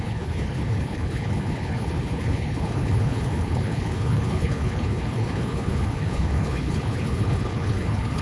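Loud, steady drone of an IBM System z10 mainframe's cooling blowers, with a thin, steady whine above it. With one motor drive failed, the remaining blower is running at full speed.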